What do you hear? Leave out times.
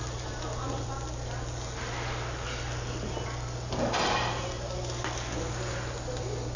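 Lamb and ribeye steak sizzling steadily on a hot tabletop grill plate, with sharp clicks of metal tongs.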